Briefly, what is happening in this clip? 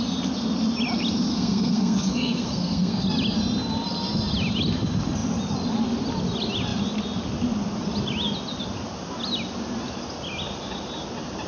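Outdoor ambience by open water: birds chirping and calling in short repeated notes, over a steady low rumble.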